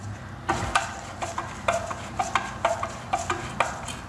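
Screwdriver tightening the screw that holds the plastic end cover on a pool pump motor: a run of short metallic clicks, about three a second, starting just under a second in.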